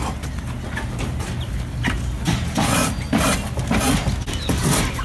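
Chickens in a backyard coop clucking in short calls from about two and a half seconds in, over a steady low rumble.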